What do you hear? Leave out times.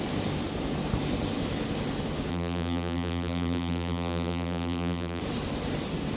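AH-1W Super Cobra attack helicopter running on the ground, its turbines and turning rotor giving a steady low hum.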